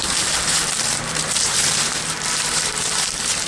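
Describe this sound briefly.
Crinkling and rustling handling noise with many small clicks and light knocks, typical of crepe preparation and wrapping.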